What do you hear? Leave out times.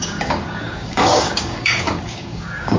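Stainless steel spoon scraping and clinking against a brass pot while stirring rice flour into boiling water, working it into a thick dough without lumps.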